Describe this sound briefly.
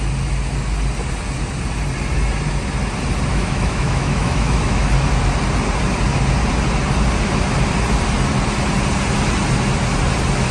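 Steady road noise heard from inside a moving car: a low engine and drivetrain rumble with tyre hiss on a wet road.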